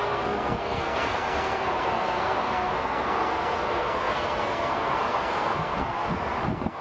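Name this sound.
vehicle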